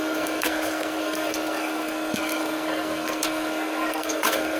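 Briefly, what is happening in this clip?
Scattered clicks and knocks of a Panasonic UX90 camcorder's plastic body and parts being handled and taken apart, over a steady hum.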